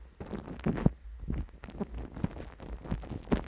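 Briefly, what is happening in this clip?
Fingertips dabbing and pressing white foam on a cling-film-wrapped microphone: sticky, crackly contact sounds right at the mic over a deep handling rumble.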